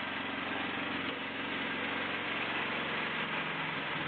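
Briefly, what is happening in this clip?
A Honda 11 horsepower engine, newly swapped into a riding mower, runs steadily soon after being started.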